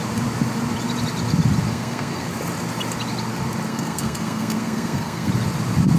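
Finches feeding at a caged tube seed feeder: soft pecking and scratching at the seed tray, with a few faint, short high chirps. About five and a half seconds in, a louder brief flutter as another bird lands on the cage.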